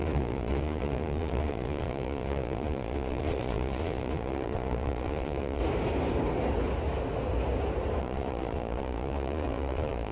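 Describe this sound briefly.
Inside an R68 subway car as the train accelerates.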